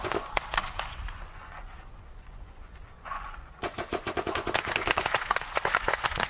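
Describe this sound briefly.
Paintball markers firing rapid, overlapping volleys of sharp pops.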